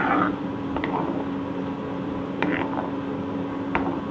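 Steel ladle stirring melting butter in an iron kadai, with a few light ticks of the ladle against the pan, over a steady low hum.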